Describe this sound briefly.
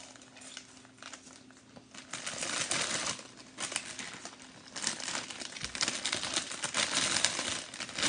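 Clear plastic popcorn bag crinkling and rustling as it is handled and tipped up to shake the last popcorn out.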